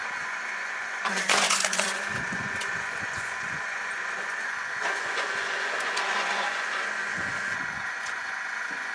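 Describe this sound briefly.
Motor-driven firewood splitter running steadily while logs are split on it, with the wood cracking and splintering sharply several times as pieces break apart.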